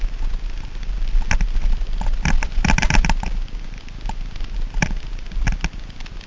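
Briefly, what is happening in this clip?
Mountain bike rattling over a rough dirt singletrack descent, picked up through a handlebar-mounted camera: scattered sharp knocks and clatters.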